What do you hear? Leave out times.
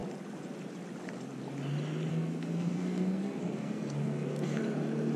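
Engine of a passing motorboat droning steadily.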